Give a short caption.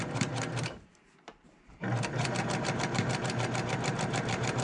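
Electric domestic sewing machine stitching seams through quilt fabric in runs.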